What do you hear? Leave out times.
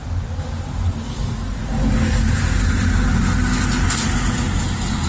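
A heavy truck passing on the road.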